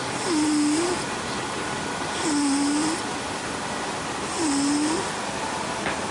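Sleeping cat snoring softly: a short, low, whistly snore with a breathy hiss about every two seconds. A faint click near the end.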